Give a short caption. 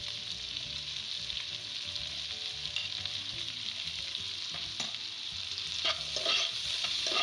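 Sliced onions, curry leaves and garlic sizzling steadily in hot oil in a nonstick wok.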